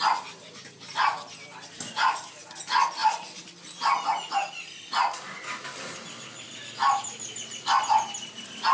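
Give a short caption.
Pug puppies yapping during rough play: about twenty short, high-pitched barks in quick uneven runs.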